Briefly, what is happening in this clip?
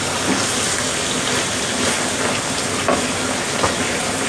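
Beef pieces sizzling steadily as they fry in oil with ginger-garlic paste in a nonstick kadai. The meat's cooking water has dried off, so the meat is now frying rather than stewing.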